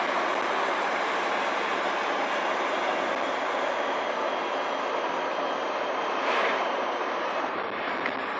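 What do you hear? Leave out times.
A truck's cab noise on the move: steady engine and road noise with a rattling cab.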